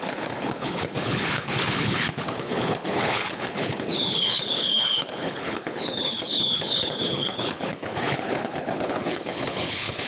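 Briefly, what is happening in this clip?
Aerial fireworks bursting overhead in a dense, continuous barrage of bangs and crackling.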